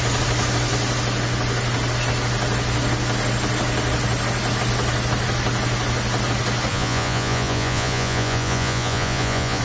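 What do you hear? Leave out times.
A steady, low, engine-like hum runs without change.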